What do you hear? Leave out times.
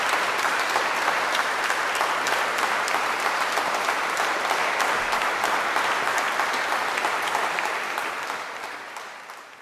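Audience applauding.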